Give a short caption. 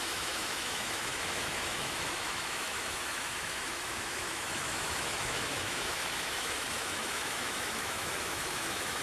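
Steady rush of water running down a stepped cascade fountain.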